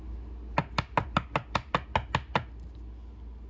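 A rigid plastic toploader tapped on the tabletop about ten times in quick, even succession, about five taps a second, to settle a sleeved card down into the holder.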